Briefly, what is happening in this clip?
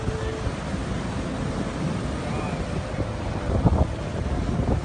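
Hurricane wind and heavy surf crashing on the shore.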